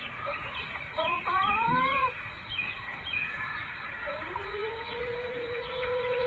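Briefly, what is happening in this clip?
Recorded civet calls used as a hunting lure.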